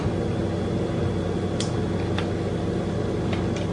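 Steady mechanical hum, like a fan or appliance motor, with a few faint light clicks.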